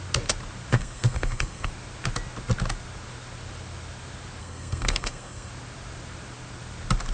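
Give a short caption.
Keystrokes on a computer keyboard: short runs of typing with pauses between them, over a faint steady low hum.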